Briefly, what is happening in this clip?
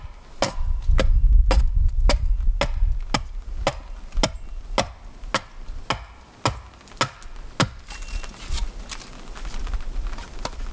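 Axe hewing a wooden log into a cutting-board blank on a chopping block.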